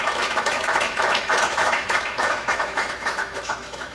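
A church congregation applauding, dense and irregular, fading out near the end.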